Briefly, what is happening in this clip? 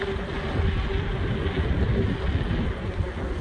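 Wind buffeting a helmet-mounted phone's microphone: a low, uneven rushing that swells and dips in gusts.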